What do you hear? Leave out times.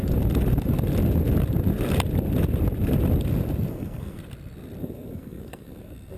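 Mountain bike descending a rough dirt and rocky trail at speed: tyres over dirt and stones, the bike rattling with constant knocks and clicks, and wind rushing over the microphone.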